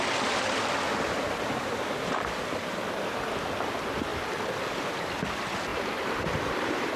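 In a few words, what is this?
stream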